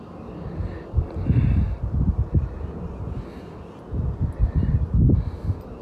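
Wind buffeting a phone microphone outdoors: irregular low rumbling gusts, the strongest about one and a half seconds in and again just before the end.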